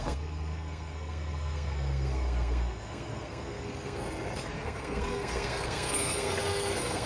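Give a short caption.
Automated side-loading garbage truck's diesel engine running as it pulls up to the bins.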